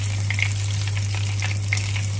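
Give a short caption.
Coated fish frying in hot oil in a pan.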